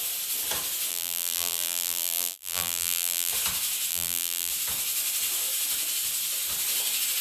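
A steady high hiss, with a few short knocks and handling noises as raw chicken pieces are tossed with seasoning by hand in an aluminium pot. The sound cuts out for a moment about two and a half seconds in.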